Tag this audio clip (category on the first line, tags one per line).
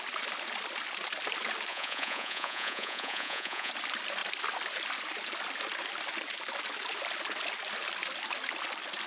Soundscapes > Nature
river
waterstream
stream
creek